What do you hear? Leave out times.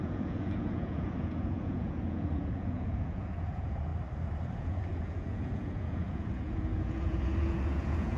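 Engine and tyre noise of vehicles driving slowly past one after another.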